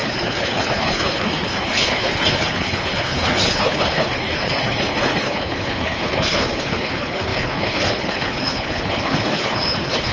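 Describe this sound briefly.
KiwiRail train's wagons rolling steadily past, with sharp wheel clicks over the rail joints and a faint high squeal from the wheels.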